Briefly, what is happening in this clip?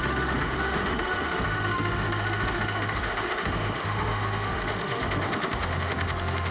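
Kubota hand tractors' single-cylinder diesel engines running steadily as the machines work through a flooded rice paddy, with a rapid knocking beat.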